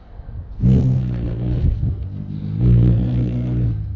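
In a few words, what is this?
hummingbird wings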